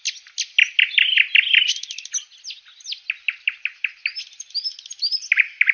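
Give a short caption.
Blue tit nestlings begging in a nest box.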